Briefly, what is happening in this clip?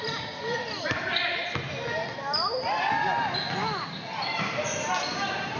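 Echoing gym ambience at a basketball game: many voices chattering and calling out, with a basketball bouncing and sneakers squeaking on the hardwood floor.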